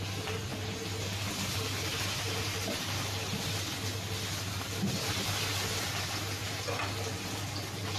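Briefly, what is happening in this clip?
Sliced potatoes shallow-frying in oil in a frying pan: a steady sizzle, with a few clicks of a utensil turning them.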